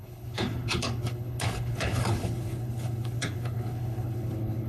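Scattered sharp clicks and knocks of tools and screws against the sheet-metal housing of a rooftop HVAC unit, over a steady low mechanical hum.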